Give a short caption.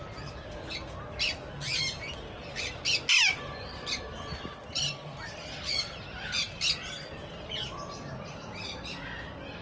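Caged parakeets and other small parrots calling: a continual run of sharp squawks, many sliding down in pitch, over steady chattering.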